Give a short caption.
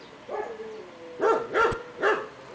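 A dog barking, about six short barks.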